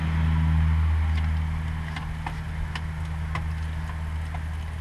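A low steady motor hum that swells in the first second or two and then eases, with faint scattered metallic clicks as a new oil filter is snugged tight with a wrench under the car.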